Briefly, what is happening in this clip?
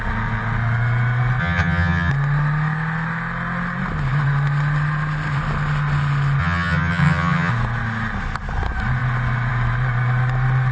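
Motorcycle engine running at road speed, heard from a camera on its fairing.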